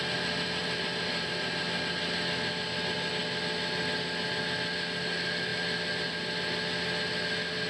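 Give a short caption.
Large sawmill band saw running steadily as a big log is pushed through it for a cut. It makes an unbroken mechanical drone with several constant tones and no let-up.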